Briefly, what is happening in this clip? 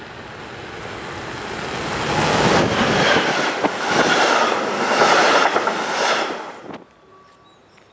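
CFL Class 4000 electric locomotive and double-deck coaches passing at speed: a rising rush of wheel and rail noise that peaks with a rapid run of clatter as the train goes by.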